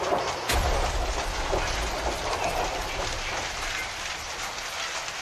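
Steady rain falling, a continuous hiss, with a low rumble that swells about half a second in and fades over the next few seconds.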